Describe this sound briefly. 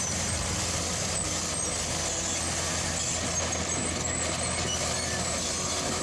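Crawler rotavator running steadily under load, its engine and rotary tiller churning dry soil.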